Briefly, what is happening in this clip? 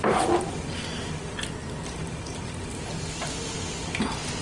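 Kitchen handling sounds as stuffed pork chops are worked on a glass cutting board: a few isolated sharp clicks and knocks.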